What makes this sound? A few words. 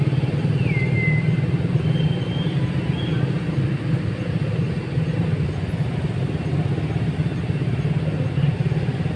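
traffic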